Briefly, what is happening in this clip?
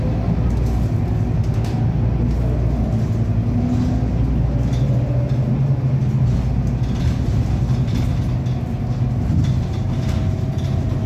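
A city bus's engine and gearbox heard from inside the passenger cabin while the bus drives: a steady low drone.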